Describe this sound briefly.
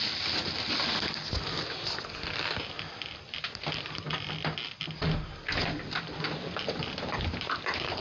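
Rustling and clicking handling noise as a handheld phone is moved around.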